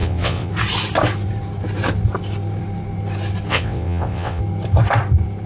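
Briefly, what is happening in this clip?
Pages of a large hardcover art book being turned one after another, the paper swishing and rustling several times at irregular intervals, over a steady low hum.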